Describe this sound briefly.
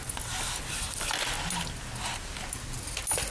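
A hardcover picture book's page being turned and pressed flat by hand: faint paper rustles and a few soft clicks.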